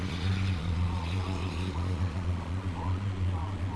Silverstone Circuit, Towcester, UK - british motorcycle grand prix 2019 ... moto three ... fp2 ...
british motorcycle grand prix 2019 ... moto three ... free practice two ... maggotts ... lavalier mics clipped to bag ...